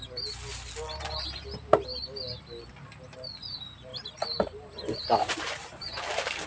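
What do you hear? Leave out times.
Many short, high bird chirps and whistles.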